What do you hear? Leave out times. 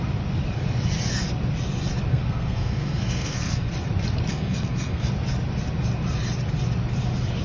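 Paintbrush bristles scratching and swishing on paper as paint is brushed on in short, circular strokes, over a steady low hum.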